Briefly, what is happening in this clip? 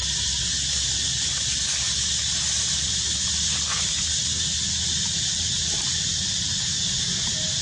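Steady high-pitched drone of insects in the surrounding woodland.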